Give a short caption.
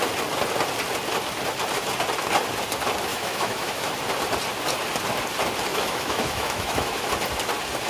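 Steady rain falling on a corn field, with drops dripping off a roof edge close by as scattered sharp ticks, and a few low thumps.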